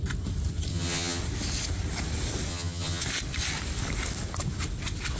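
Handling noise from gloved hands cleaning porcini mushrooms and laying them among twigs and moss: scattered small clicks and crackles with brief rustles, the loudest about three seconds in.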